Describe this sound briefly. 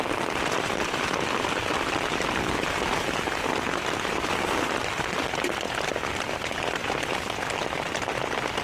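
Heavy rain falling steadily, dense drops hitting a surface.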